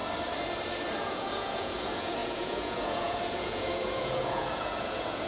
Galaxy Shopping Center, Szczecin, Poland
Galaxy Shopping Center